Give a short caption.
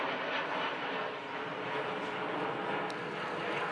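Airbus A320-family twin-jet airliner climbing out after take-off and passing overhead.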